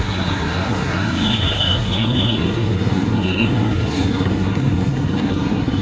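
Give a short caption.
Street traffic.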